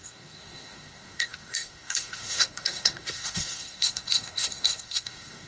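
Small metallic clicks and faint ticks of an Urban EDC F5.5 titanium folding knife being reassembled by hand, handle scale and screws going back on. A few sharp clicks come about a second in, then a string of light ticks.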